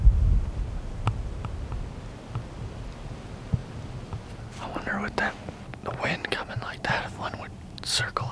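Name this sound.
footsteps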